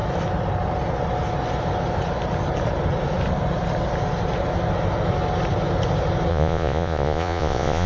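Soviet-built M62 diesel-electric locomotive's two-stroke V12 engine running with a steady low rumble and a steady whine above it as it pulls a freight train slowly closer, growing slightly louder toward the end.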